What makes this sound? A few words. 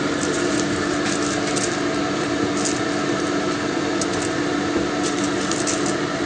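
kitten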